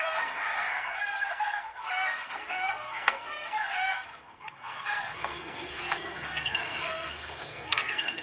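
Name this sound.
chicken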